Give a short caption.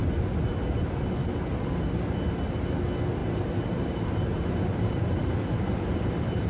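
EH200 electric locomotive hauling a train slowly into a station platform: a steady rumble that grows louder as it draws near.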